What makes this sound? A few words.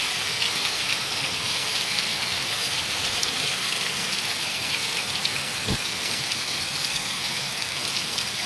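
rain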